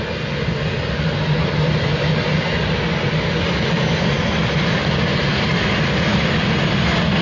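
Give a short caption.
Air ambulance helicopter's turbine engines starting and spooling up before take-off.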